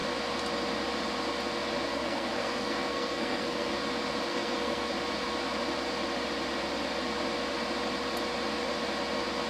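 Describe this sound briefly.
Steady whirring hum of a small electric fan.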